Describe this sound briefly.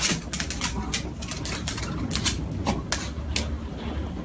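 Claws scrabbling and tapping on a tile floor as a cat and a dog wrestle over a toy: a quick, irregular run of clicks and scratches.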